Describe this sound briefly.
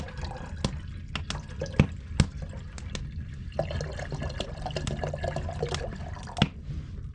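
Metal clanks, knocks and clinks from working a small cast-iron wood stove: the round cooktop lid lifted off with its lifter and an enamel coffee pot set down in the opening. A steady low rumble runs underneath.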